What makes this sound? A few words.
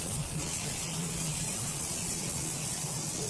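spray gun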